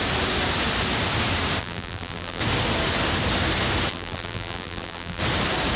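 Lost Creek Falls pouring down, a steady, unbroken rush of falling water heard close up from the rock cavern beside the falls.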